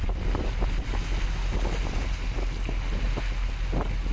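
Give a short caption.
Strong wind buffeting the microphone: a loud, constant low rumble broken by irregular gusty crackles, over open harbour water.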